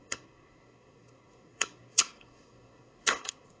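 Plastic tremolo-cavity cover plate on the back of an electric guitar being worked loose and lifted off by hand, giving a few sharp clicks and snaps, the last two close together near the end.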